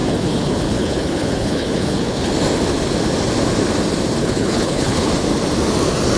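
Steady low rumble of wind on the microphone mixed with ocean surf breaking.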